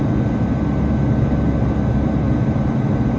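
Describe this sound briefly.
Cabin noise of a Boeing 757-300 climbing after takeoff, heard at a seat beside the wing and engine: a steady low jet-engine roar.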